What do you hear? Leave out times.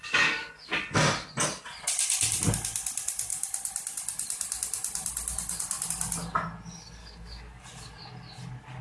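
A few loud knocks.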